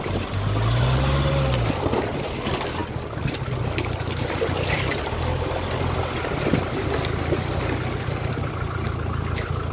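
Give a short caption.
Car engine driving slowly over a rough off-road dirt track, revving up and down with the bumps, with knocks and rattles from the car as it jolts.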